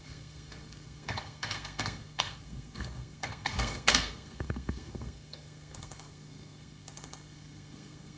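Computer keyboard being typed on in short runs of keystrokes for a few seconds, the loudest clicks about three and a half seconds in, then only a few faint taps. A low steady hum runs underneath.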